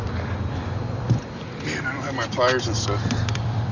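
Voices, too faint or indistinct for words, over a steady low hum, with one short thump a little over a second in.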